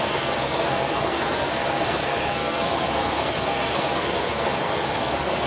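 Steady drone of a high-wing light training aircraft's piston engine and propeller, with rushing airflow, heard inside the cabin on the landing approach.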